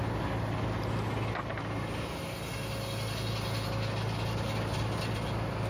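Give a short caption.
Frick circular sawmill sawing a red oak log over the steady low drone of its power unit.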